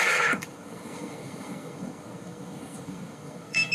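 A handheld infrared thermometer gives a click and a short high beep near the end as it takes a reading. Otherwise near silence, apart from a brief soft hiss at the very start.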